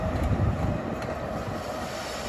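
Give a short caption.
Railway locomotive rolling slowly through station trackwork, with a steady rumble.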